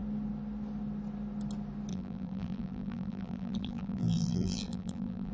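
A few faint, scattered clicks of a computer mouse and keyboard over a steady low electrical hum, with a brief murmur about four seconds in.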